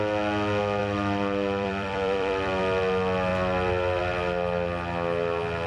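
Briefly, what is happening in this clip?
ASC T-128 rotating outdoor warning siren sounding a steady tone for its routine monthly test. The pitch holds nearly level while the loudness swells and fades over and over as the horn turns.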